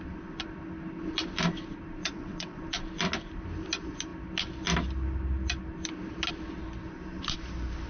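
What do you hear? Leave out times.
Ruger Single Six single-action revolver's cylinder and action clicking as the cylinder is turned chamber by chamber through the loading gate, with sharp clicks at irregular intervals.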